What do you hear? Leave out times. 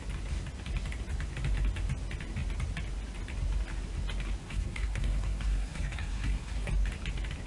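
Steady typing on a Sugar65 mechanical keyboard with Outemu Silent Peach silent switches and ABS double-shot Cherry-profile keycaps. The sound is soft, muted tapping, with the fingertips striking the keycaps louder than the switches.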